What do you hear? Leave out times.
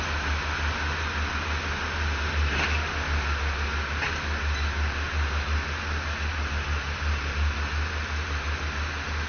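State Railway of Thailand passenger coaches rolling past at close range: a steady, heavy rumble of train and wheel noise.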